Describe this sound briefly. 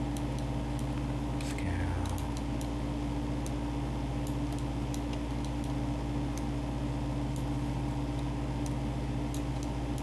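Scattered clicks of a computer keyboard and mouse, over a steady low electrical hum.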